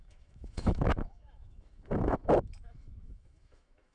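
Two loud gusts of wind buffeting an action camera's microphone as the jumper hangs and swings on the rope, about a second in and again just past two seconds, with low rumble between.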